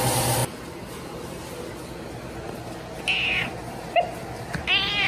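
Domestic tabby cat giving a few short meows and chirps in the second half, the sharpest about three and a half seconds in. It follows a steady hiss and hum that cuts off abruptly under half a second in.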